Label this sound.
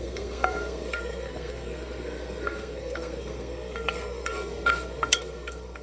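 frying pan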